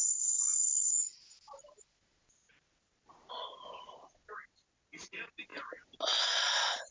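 A woman's breathy whispering and hissing breaths over a video call, with one loud, long exhale near the end.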